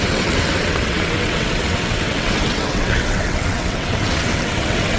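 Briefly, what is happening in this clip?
Steady rushing of river water, an even wash of noise with no break.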